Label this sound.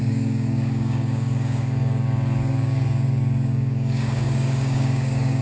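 ship horn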